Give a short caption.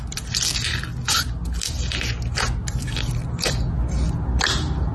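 Slime squeezed, stretched and poked by fingers, making a dense run of sharp sticky clicks, pops and crackles over a low steady hum.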